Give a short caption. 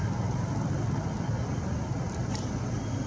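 Steady low rumble of background noise.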